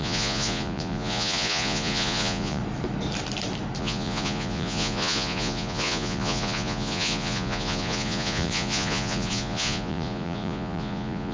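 Handling noise from jewellery pieces being moved and shown: scattered small clicks, clinks and crackles, the loudest about one and a half seconds in and near the end, over a steady low hum.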